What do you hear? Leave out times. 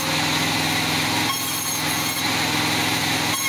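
Sawmill saw running with a steady motor drone under a dense hiss, as short logs are pushed through it; the cutting noise shifts now and then as each piece goes through.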